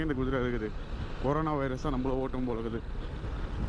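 A man talking, with pauses around a second in and near the end, over the steady low rumble of wind and the Yamaha FZ25 motorcycle being ridden.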